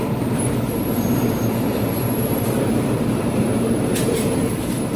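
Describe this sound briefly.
Cabin running noise of an SMRT C751B electric train in motion on the North–South Line.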